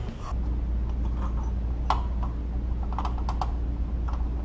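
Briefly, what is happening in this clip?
A few light, scattered clicks and taps of hand work on engine parts and hoses, over a low steady hum.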